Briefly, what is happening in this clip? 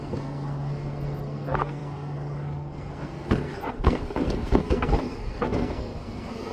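A 2021 Specialized Stumpjumper Evo mountain bike rolling down a rocky sandstone and dirt trail.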